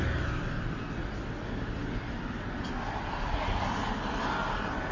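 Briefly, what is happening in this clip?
City street traffic.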